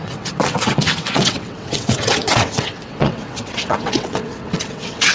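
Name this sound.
potatoes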